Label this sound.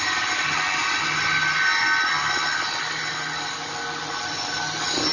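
angle grinder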